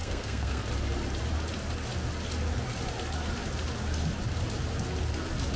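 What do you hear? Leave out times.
Heavy rain falling steadily.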